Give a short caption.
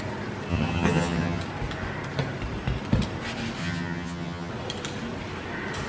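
Hands patting and pressing a sheet of rolled-out dough on a silicone baking mat.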